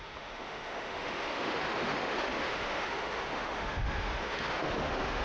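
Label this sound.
sea waves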